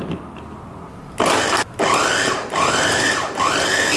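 Han River electric food chopper's motor run in about four short pulses, starting about one and a half seconds in. Its pitch sweeps up at the start of each pulse as it kneads bread dough.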